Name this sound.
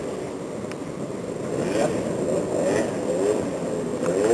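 scooter engine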